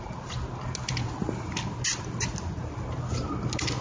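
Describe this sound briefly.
Slow walking on forearm crutches over a hard tennis-court surface.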